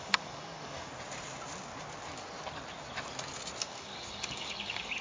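Dog hanging from and tugging on a springpole rope: scattered clicks and knocks, with one sharp click a little under half a second in. A bird sings a short phrase of quick notes that falls in pitch near the end.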